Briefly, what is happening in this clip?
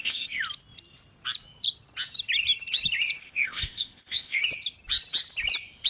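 Bird-lure recording of many small songbirds calling at once: dense, overlapping chirps, trills and short whistles with no real pause.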